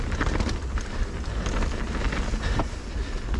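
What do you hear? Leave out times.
Wind buffeting a helmet-mounted action camera's microphone, mixed with tyre roar and clattering from a mountain bike descending a fast, rough trail.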